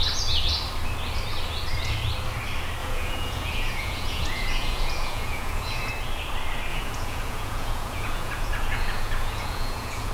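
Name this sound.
turkey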